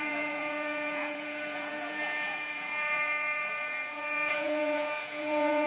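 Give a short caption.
CNC router spindle whining at a steady pitch while its bit carves a wooden door panel. The cutting noise swells and fades as the bit moves through the wood.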